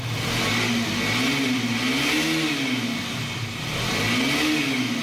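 KTM RC 200's single-cylinder engine idling in neutral and revved twice with the throttle. Each rev rises smoothly and falls back to idle, the first peaking about two and a half seconds in and the second near the end.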